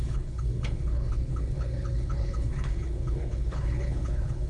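Steady low machine hum with an even, quick ticking of about four ticks a second and a few sharper clicks over it.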